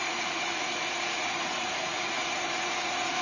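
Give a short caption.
Small CNC turret lathe running and machining a metal bar.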